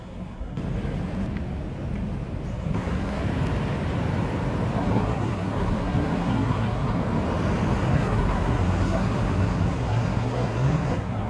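Steady outdoor road-traffic noise: the low rumble and hiss of passing cars and vans. It grows louder about two and a half seconds in.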